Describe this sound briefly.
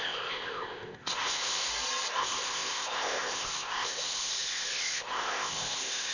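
Large angle grinder with an abrasive cut-off wheel cutting through a steel frame rail.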